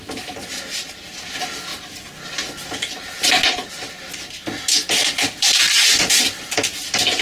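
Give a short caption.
Handling noise of a black polytube water service pipe and cable being worked through a hole broken in a concrete basement floor: irregular knocks, scraping and rubbing against rubble.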